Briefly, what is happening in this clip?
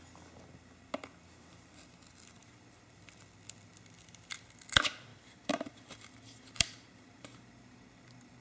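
Scattered clicks, scrapes and tearing as a JBL Go Bluetooth speaker is pried apart by hand: its glued-in grille comes out and the adhesive felt pad behind it is peeled back.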